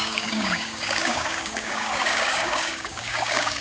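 Creek water splashing and sloshing as a person sits in it and sweeps her arms through the surface, dying away near the end.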